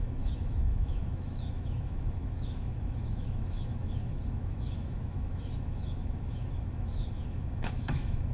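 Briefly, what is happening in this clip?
A slingshot with Falcon 0.75 white tapered latex bands shooting 11 mm steel ball.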